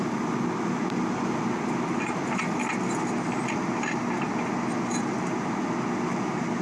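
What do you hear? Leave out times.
Fire engine's diesel engine idling steadily.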